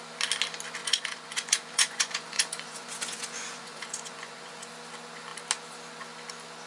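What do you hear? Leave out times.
Light metallic clicks and clinks from hand-fitting the input shaft and its bearing into a Triumph Spitfire single-rail gearbox casing.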